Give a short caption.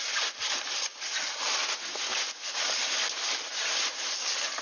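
Irregular clicks, taps and scrapes of cookware and food being handled while a meal is prepared, several sharp ones standing out.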